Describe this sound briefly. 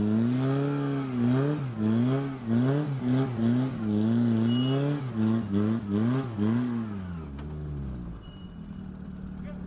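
Sporting trials car engine revving hard as the car struggles for grip on a steep hill. A high rev falls away and holds steady.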